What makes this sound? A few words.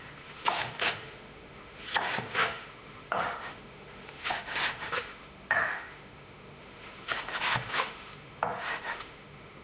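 knife chopping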